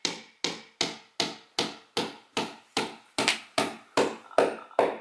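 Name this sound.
hammer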